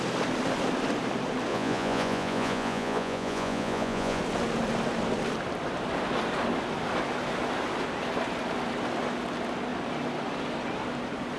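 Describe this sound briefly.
Choppy sea water rushing and splashing from small boats' wakes and spray, with wind buffeting the microphone and the low, steady drone of outboard motors underneath.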